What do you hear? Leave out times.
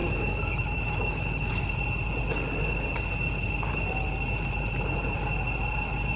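Steady, high-pitched drone of insects calling without a break, with a few faint short chirps over it.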